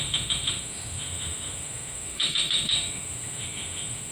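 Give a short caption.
Swamp wildlife: a steady high-pitched insect drone.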